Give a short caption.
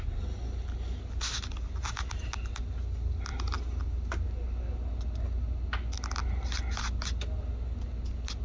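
Light, irregular clicks and ticks in small clusters over a steady low hum.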